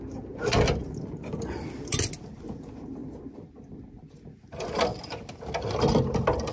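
Clicks and metallic rattling of boiler pipe fittings being worked loose by hand as the expansion vessel hose is disconnected: two sharp clicks, then denser clattering from about four seconds in.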